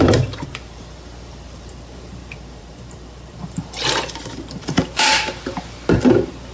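Sharp plastic clicks and knocks from handling a bottle, measuring spoon and plastic food-processor bowl. About three and a half seconds in comes a brief trickle of cooking sake poured into a metal measuring spoon. The loudest knock comes about five seconds in.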